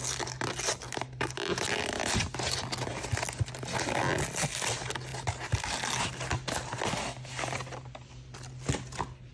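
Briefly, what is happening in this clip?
Hands tearing open and crinkling toy packaging, in irregular bursts of rustling with several sharp rips.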